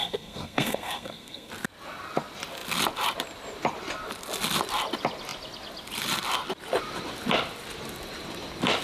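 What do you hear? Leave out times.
Kitchen knife chopping green onions on a wooden cutting board: irregular sharp taps, a few much louder than the rest, thinning out to occasional faint taps over a steady faint outdoor background.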